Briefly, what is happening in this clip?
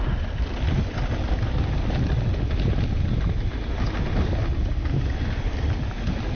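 Mountain bike rolling fast down a dirt singletrack, with heavy wind buffeting on the camera microphone and the rumble and rattle of the bike over the trail.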